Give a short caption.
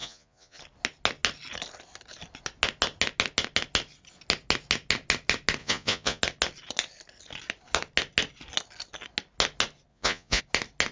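A hand hammer striking a hot 12-gauge sheet-iron skillet on an anvil as the pan's sides and rim are forged into shape.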